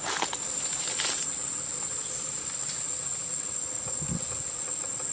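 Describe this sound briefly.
Insect drone of the forest, one unbroken high-pitched tone held steady throughout. A few brief clicks and knocks break in.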